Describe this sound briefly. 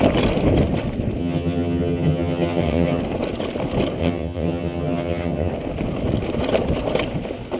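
Mountain bike riding fast down a loose, rocky dirt trail.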